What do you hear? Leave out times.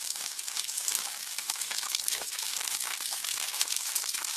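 Water trickling and dripping down a moss-covered rock face.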